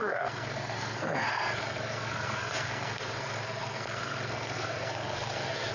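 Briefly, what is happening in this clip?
Kubota tractor's diesel engine idling steadily.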